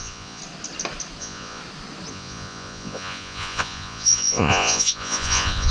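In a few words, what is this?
insects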